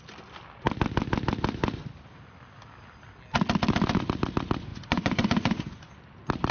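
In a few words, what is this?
machine gun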